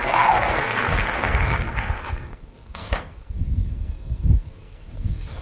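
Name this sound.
applause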